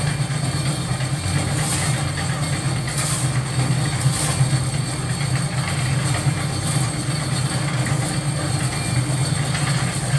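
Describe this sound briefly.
Concrete mixer's engine running steadily with a low drone as the drum turns.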